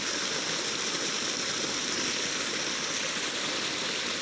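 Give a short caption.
Shallow creek water flowing and splashing over a small drop and through riffles, a steady sound.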